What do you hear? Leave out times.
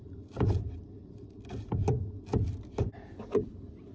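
Knife chopping parsley on a cutting board: about a dozen irregular knocks of the blade hitting the board.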